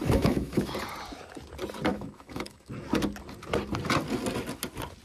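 Irregular knocks, clunks and scraping as wooden boards and junk are shifted and rummaged through by hand, a dozen or so hits.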